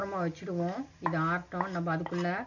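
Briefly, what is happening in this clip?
A person's voice talking in short phrases, the loudest sound, over a wooden spatula stirring chopped onion and cumin frying in oil in a frying pan, with a faint sizzle.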